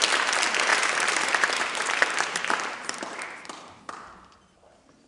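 Audience applauding, steady at first and dying away over the last few seconds.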